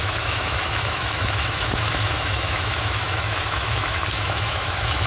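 Chunks of liver in a tomato and oil sauce sizzling steadily in a frying pan, an even frying hiss with faint scattered crackles. One sharper tick comes about two seconds in.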